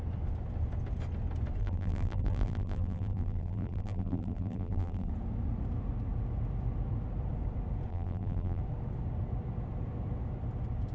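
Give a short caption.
Inside the cab of a moving DAF CF 450 truck: the steady low rumble of its six-cylinder diesel engine mixed with road noise.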